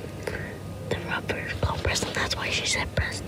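A person whispering quietly for the second half or so, with a few small clicks among the whispers.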